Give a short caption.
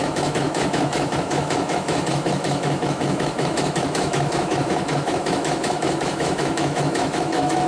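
CNY E960 computerized embroidery machine stitching a design in its hoop: a fast, even needle rhythm at a steady speed.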